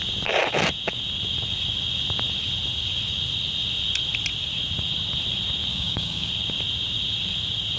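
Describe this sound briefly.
Steady, high-pitched chorus of night insects, a continuous shrill buzz.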